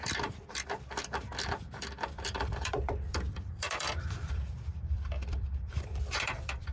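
Hand tools and metal parts clicking and clattering in irregular bursts during hands-on work on a car's rear strut mounts, over a steady low hum. The clatter is loudest about three and a half seconds in and again near the end.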